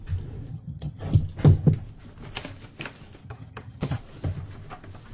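Cardboard box of trading cards being torn open by hand and its packs handled: crinkling and rustling with scattered clicks and knocks, the loudest about one and a half seconds in.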